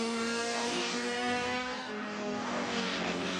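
Group A touring car engines running hard at racing speed, a steady multi-tone engine note whose pitch shifts and glides about one and a half seconds in.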